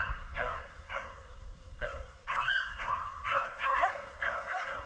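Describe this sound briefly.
Pack of beagles baying in several overlapping voices while running a swamp rabbit's track.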